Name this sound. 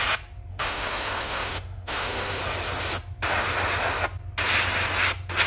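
airbrush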